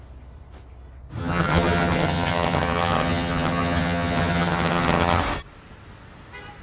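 Motor vehicle engine revving up, its pitch rising slowly for about four seconds over loud road noise, then dropping away suddenly. A low rumble runs before and after.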